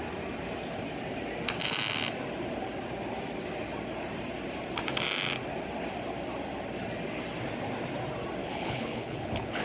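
Wire-feed welding arc crackling in three short bursts of about half a second each, roughly three seconds apart, as short welds are laid on sheet metal, over a steady low background rumble.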